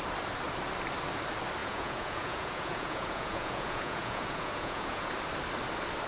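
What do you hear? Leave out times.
Shallow mountain stream babbling over rocks: a steady, unbroken rush of running water.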